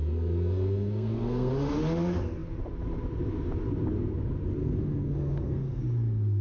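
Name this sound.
car engine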